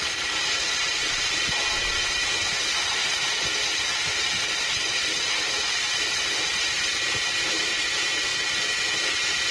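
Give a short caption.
Sony DVD/VHS combo's tape transport winding a videocassette at high speed: a steady mechanical whir with a high whine of several held tones over a hiss.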